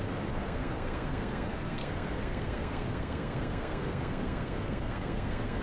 Heavy rain in some abandoned (from Soviet times) building
9 August 2021, 15:10